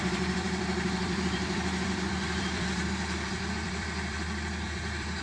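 Japanese rice combine harvester's diesel engine running steadily with an even hum, fading slightly toward the end.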